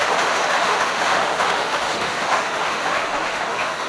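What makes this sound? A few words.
applause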